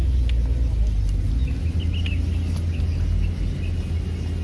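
Low, gusting rumble of wind buffeting the microphone, with a few faint bird chirps.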